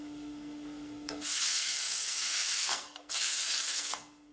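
Steam hissing out of an aluminium pressure cooker's vent as its whistle weight is lifted off: a faint steady hiss, then two loud blasts of about a second each with a short break between. The cooker holds only water, at pressure, being used as a steamer.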